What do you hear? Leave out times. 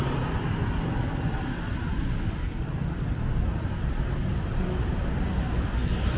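Road traffic on a city street.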